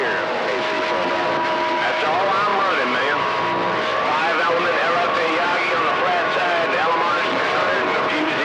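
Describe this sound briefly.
CB radio receiving long-distance skip through its speaker: a bed of static with several far-off stations talking over one another, their voices garbled and warbling, and steady whistles from other carriers beating against them.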